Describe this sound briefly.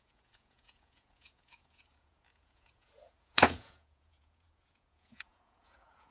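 Hand tools working a screw out of a welding electrode holder: faint ticks and scrapes of a screwdriver and pliers on metal, with a few sharp clacks.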